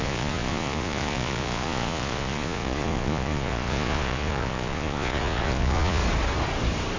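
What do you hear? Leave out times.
Stormy sea: a steady rush of wind and breaking waves.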